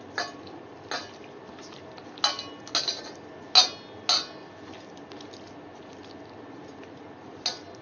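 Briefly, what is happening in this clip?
Stainless steel mixing bowl clinking as chicken pieces coated in flour, sauce and egg are mixed in it by hand.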